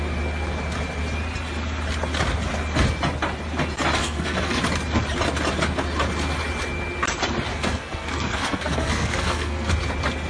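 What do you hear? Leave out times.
The diesel engine of a scrapyard grab machine runs steadily while its claw crushes a white Ferrari 458 Spider. The car's bodywork gives way in repeated cracks and crunches.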